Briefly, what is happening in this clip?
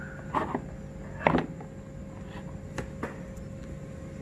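A cardboard flashlight box being handled on a table.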